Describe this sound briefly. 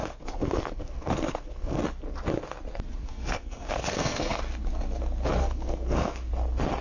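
Close-miked crunching and chewing of shaved ice coated in matcha powder: a dense, irregular run of crackly bites.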